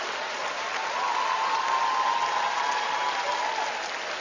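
Studio audience applauding steadily, with a held tone sounding over the clapping from about a second in until near the end.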